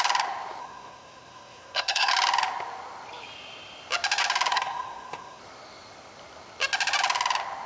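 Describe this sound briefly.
Sandhill cranes calling.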